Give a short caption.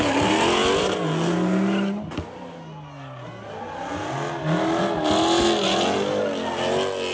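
Car engine revving up and down again and again, with tires squealing and skidding on the pavement.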